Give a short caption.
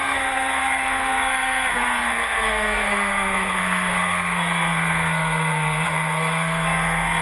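Honda CBR1000RR inline-four running hard through a full Akrapovic exhaust at track speed. Its pitch rises and falls with the throttle through the corners, with a few sudden steps up and down.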